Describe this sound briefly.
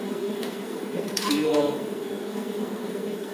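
An electric fuel pump whines steadily.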